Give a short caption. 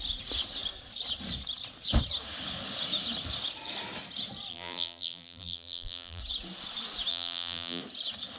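Full paper cement sacks being handled and set down, giving dull thuds now and then.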